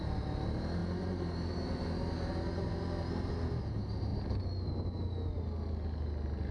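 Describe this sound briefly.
Can-Am Outlander Max 1000 ATV's V-twin engine running steadily under way at around 20 mph.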